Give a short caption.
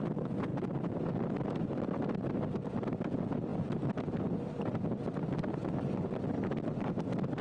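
Steady road and wind noise of a vehicle travelling at highway speed, with wind buffeting the microphone and a faint steady hum underneath.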